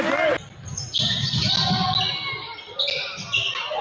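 Basketball court game sound: a ball bouncing on the hardwood and short high squeaks of sneakers on the floor, over the low murmur of the gym.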